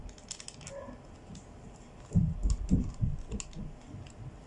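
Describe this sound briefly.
Fingers rubbing and flipping the plastic sequins on a doll's dress, making scattered small clicks and scratchy rustles.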